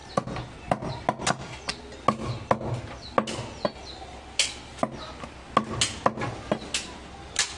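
A butcher's knife chopping goat meat on a wooden block: a run of sharp, irregular chops, about two to three a second.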